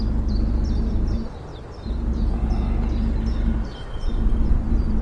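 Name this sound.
bird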